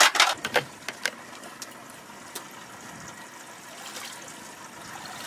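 Wire-mesh crab trap clinking and rattling several times in the first second or so, then a steady wash of water.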